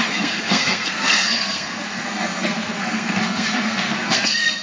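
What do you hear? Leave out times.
Diesel-electric multiple unit (DEMU) train running past on the track: a continuous rumble with wheels clattering over rail joints and a few brief high-pitched wheel squeals.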